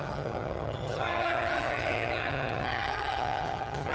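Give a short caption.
Futsal players shouting and calling to each other over the thuds of the ball being kicked and bouncing on the hard court, all echoing in a large sports hall.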